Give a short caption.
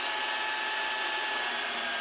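Electric chainsaw running and cutting grooves into a block of wood. Its motor whine holds steady and sags in pitch now and then as the chain bites.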